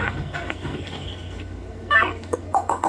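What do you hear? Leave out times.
One-month-old black-and-tan puppy giving many short, high-pitched squeaks, yips and whimpers in quick clusters.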